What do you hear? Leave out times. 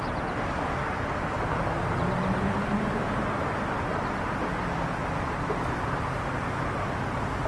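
Steady outdoor rumble of distant traffic and machinery.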